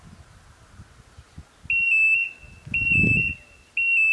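Level crossing warning bell starting up about two seconds in: a high tone repeating about once a second. It signals that the crossing has activated for an approaching train.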